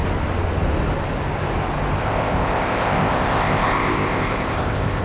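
Road traffic heard from a moving bicycle: a steady low rumble, with a noisy swell that rises and fades about two and a half to three and a half seconds in.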